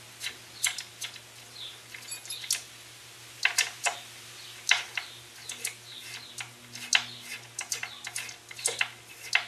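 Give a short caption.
Irregular light metallic clicks as an 8mm Allen key is worked in the hex socket of a swingarm spool bolt, turning it into the swingarm, over a low steady hum.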